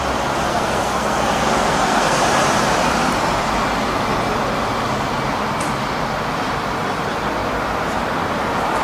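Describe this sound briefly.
Steady road traffic noise: motor vehicles running and passing.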